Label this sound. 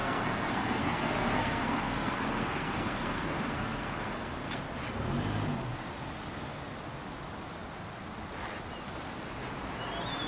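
traffic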